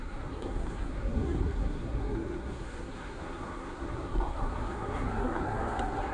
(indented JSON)
{
  "title": "Petershauser Straße, Hohenkammer - At the roadside",
  "date": "2014-05-11 17:07:00",
  "description": "At the roadside, Birdsong, Traffic Sound",
  "latitude": "48.42",
  "longitude": "11.51",
  "altitude": "466",
  "timezone": "Europe/Berlin"
}